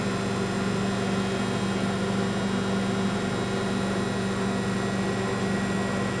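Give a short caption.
Steady low electrical mains hum over a faint hiss, unchanging throughout.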